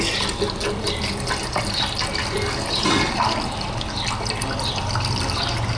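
Water poured from a plastic bottle into an engine radiator's filler neck, a steady pouring stream with a few small clicks of the bottle, as the generator engine's coolant is topped up.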